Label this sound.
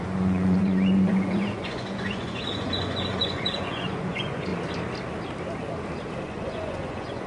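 ambience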